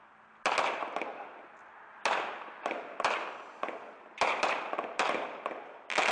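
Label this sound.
fireworks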